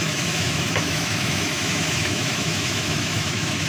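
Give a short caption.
Fried rice sizzling steadily in a frying pan over a gas burner while a wooden spatula stirs and turns it. Scattered clusters of knocks and scrapes of the spatula against the pan.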